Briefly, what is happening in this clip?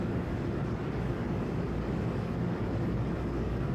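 Steady, unchanging low rumbling drone with a faint hum running through it: the background noise of an underground railway platform with a train standing on the next track.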